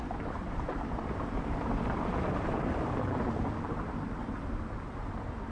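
A car driving past on a cobblestone street, the tyre noise on the cobbles building to a peak about halfway through and then fading.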